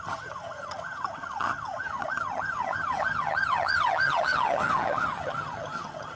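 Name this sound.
siren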